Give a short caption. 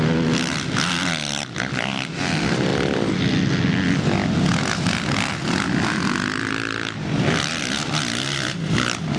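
Several motocross dirt bike engines racing on a dirt track, revving hard up and down so that the pitch keeps rising and falling as the bikes accelerate and pass, with a few brief dips.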